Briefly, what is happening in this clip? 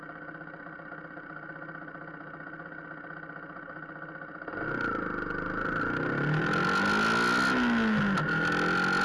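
Motorcycle engine idling steadily at a standstill.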